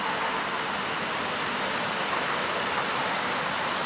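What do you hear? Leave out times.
Crickets and other night insects calling steadily in several high, unbroken tones.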